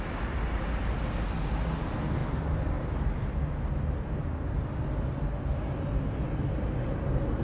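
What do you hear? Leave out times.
City street ambience: a steady rumble of road traffic from cars on the avenue, with passersby talking.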